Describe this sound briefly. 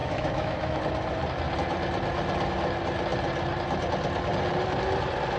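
Veritas Automatic 8014/3 sewing machine sewing a decorative stitch pattern.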